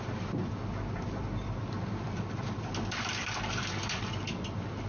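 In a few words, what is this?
reverse vending machine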